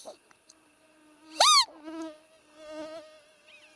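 Roe deer call (lure) blown to imitate a doe's high-pitched peep, the sound used to draw a rutting roe buck. One loud peep rising then falling about one and a half seconds in, with a short falling peep at the very start and softer peeps after it. A faint steady hum runs underneath.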